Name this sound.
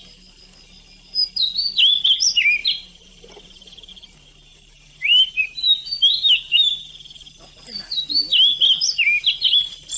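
magpie-robin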